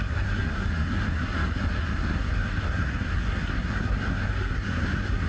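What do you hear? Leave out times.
Steady drone of a light aircraft's engine heard on board, running at a constant pitch and level with no change in power.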